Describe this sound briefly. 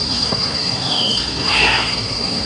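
Steady high-pitched insect drone, with a few short falling bird chirps and several brief noisy bursts.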